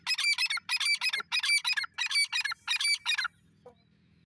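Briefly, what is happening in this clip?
Grey francolin (teetar) calling: two short sharp notes.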